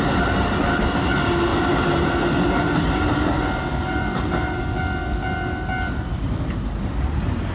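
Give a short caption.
Japanese level-crossing warning bell ringing steadily while a Keikyu 1000-series train runs past, its wheels clicking sharply over rail joints.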